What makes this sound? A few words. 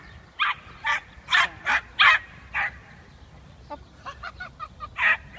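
dog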